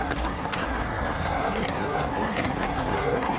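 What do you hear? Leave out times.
Three-rail model train running on its track: a steady rolling hum from the locomotive and cars, with frequent light clicks from the wheels.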